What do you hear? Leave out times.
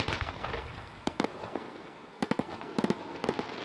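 Scarsella Fireworks' aerial display: rapid volleys of shell bursts and sharp reports over a continuous crackling hiss.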